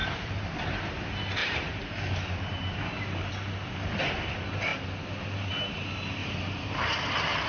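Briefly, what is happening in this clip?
Kobelco demolition excavator's diesel engine running steadily. Through it come repeated crashes and clatter as the machine tears down sheet-metal roofing and debris.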